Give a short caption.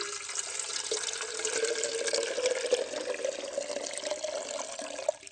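Water pouring into a glass, the tone rising slowly as it fills.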